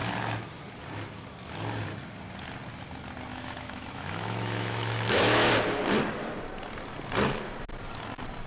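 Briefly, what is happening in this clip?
Monster truck engine revving hard in repeated bursts, its pitch climbing and falling with the throttle, very loud, with short lifts off the throttle between bursts.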